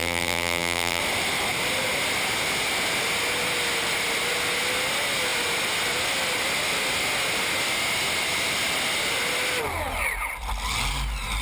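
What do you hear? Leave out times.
Modified pulling tractor's two Hemi V8 engines, heard from on board.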